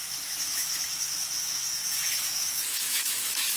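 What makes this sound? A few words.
insect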